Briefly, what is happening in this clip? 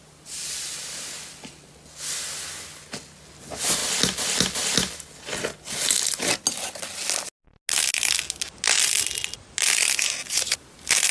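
Hands squeezing, cracking and stretching slime: runs of crisp crackles, crunches and squishy clicks. The runs come in several short clips with sudden cuts between them.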